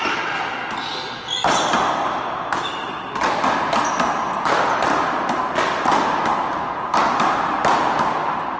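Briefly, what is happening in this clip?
Big-ball paddleball rally: paddles hitting the ball and the ball banging off the front wall and floor, each hit echoing in the hall.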